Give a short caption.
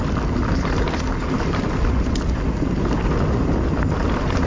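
Specialized S-Works Enduro mountain bike riding down a dry dirt trail: tyres rolling over the dirt with frequent clicks and rattles from the bike over bumps, over a steady low rumble of wind on the microphone.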